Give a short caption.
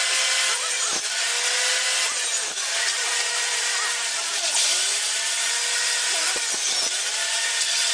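Improvised table saw, a circular saw blade running up through a slot in a plank, ripping thin plywood boards.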